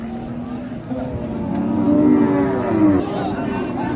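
Cattle lowing: a long, drawn-out moo from about a second in until just past three seconds, loudest near the end, over a background of crowd voices.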